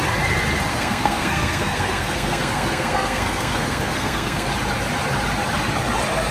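Steady hum and rush of a koi pond's continuous running water and aeration, with a crowd of koi churning the water at the surface.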